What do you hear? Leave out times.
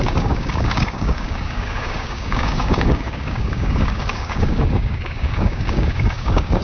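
Mountain bike riding down a rough dirt trail. Wind buffets the microphone over a constant irregular clatter of the bike rattling and the tyres knocking over the ground.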